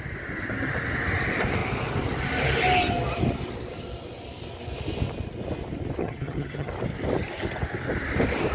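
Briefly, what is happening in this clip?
Road and engine noise from a vehicle driving across a highway bridge, with wind rushing over the microphone.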